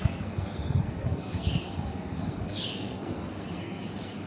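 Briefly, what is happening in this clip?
Steady high-pitched chirring of insects.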